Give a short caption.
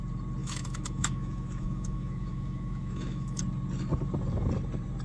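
Crisp rice crackers (senbei) being bitten and chewed: scattered short crunches over a steady low hum.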